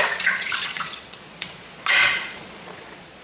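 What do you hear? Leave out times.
Hands sloshing and scrubbing hard plastic toy parts in a sink of soapy water, with irregular splashes and small plastic clatters.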